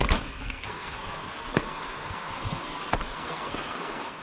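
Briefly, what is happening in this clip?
Mountain bike ridden over rooty, rocky forest singletrack: tyre noise on dirt and rock, with repeated knocks and rattles from the bike as it hits roots and stones.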